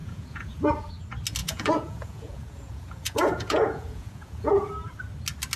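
A dog barking several times, with short runs of quick metallic clicks from a wrench ratcheting the differential fill plug in.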